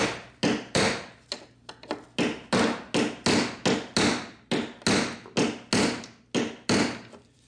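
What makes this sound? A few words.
hammer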